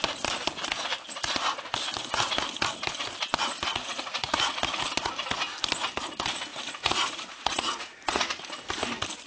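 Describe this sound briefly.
Gloved punches landing on hanging heavy bags, a dense run of uneven knocks from two people punching at once.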